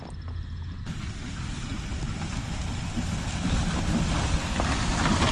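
Pickup truck driving across a grass field toward the microphone: its engine rumble and the rush of its tyres come in about a second in and grow steadily louder as it approaches.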